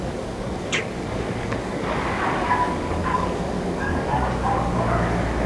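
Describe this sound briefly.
Birds calling in short repeated calls.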